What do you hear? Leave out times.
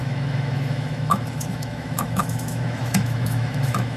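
Strawberry and banana pieces dropped into a plastic blender cup: scattered light knocks and clicks.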